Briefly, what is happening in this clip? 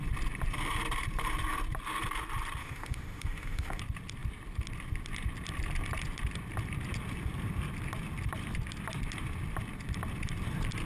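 Mountain bike rolling over a rocky dirt trail: a steady rumble of knobby tyres on gravel with frequent clatter and knocks from the bike over rocks and bumps. Wind noise on the microphone runs under it.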